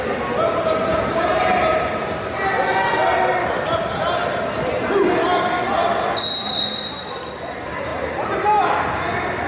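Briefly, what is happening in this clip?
Voices of spectators and coaches echoing in a school gym during a wrestling bout, with three short, high referee's whistle blasts spread through it.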